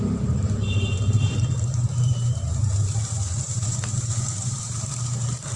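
A steady low mechanical hum, like a motor running, with a faint steady high hiss over it and a few brief high tones in the first half.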